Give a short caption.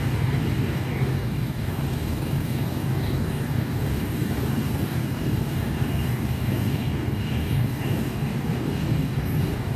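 Busy street traffic, mostly motorbikes with some cars, making a steady roar of engines.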